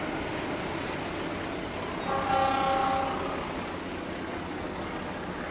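Train horn sounding one blast of about a second, a little over one and a half seconds in. Under it runs the steady rolling noise of a train on the rails.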